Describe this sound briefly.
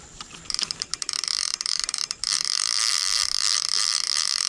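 Fishing reel drag slipping as a big blue catfish pulls line.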